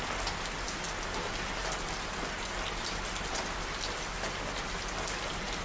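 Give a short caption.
Steady rainfall: an even hiss with many single drops ticking sharply on top.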